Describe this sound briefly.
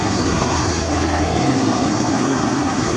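CAT 320D2 hydraulic excavator's diesel engine running steadily under load as the machine digs and swings.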